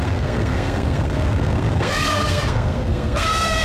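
A vehicle horn sounds two long, steady blasts about half a second apart, over the low rumble of a running engine.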